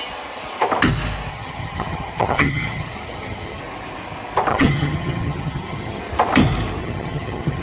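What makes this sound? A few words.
knocking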